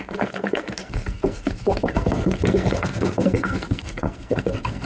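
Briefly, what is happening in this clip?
Plastic slime-kit jar holding water and powder shaken hard and fast: the liquid sloshing inside and the jar knocking in a rapid, irregular patter.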